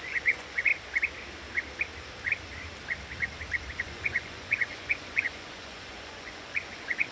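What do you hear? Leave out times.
European bee-eaters calling.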